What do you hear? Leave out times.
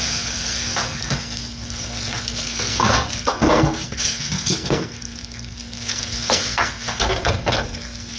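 Plastic wrapping crinkling and rustling as a new dish drying rack is unwrapped and handled, with scattered knocks and clatter from the rack's parts. A faint steady low hum runs underneath.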